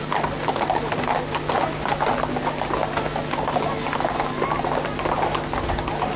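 Hooves of several ridden horses clip-clopping on a paved road as they walk past, in an irregular, overlapping patter of clicks.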